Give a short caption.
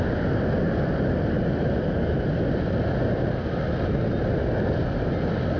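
Bajaj Pulsar 200NS single-cylinder motorcycle engine running steadily at cruising speed, mixed with steady wind rush over the microphone.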